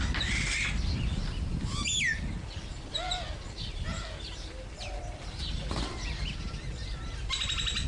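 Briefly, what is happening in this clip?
Male great-tailed grackle calling: a varied string of rising whistles, harsh notes and fast clicking rattles.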